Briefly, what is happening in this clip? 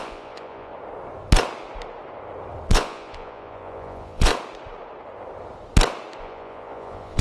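A Canik TP9 DA 9mm pistol is loaded with a couple of small clicks.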